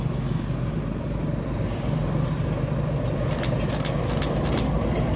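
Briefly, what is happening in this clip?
Road traffic.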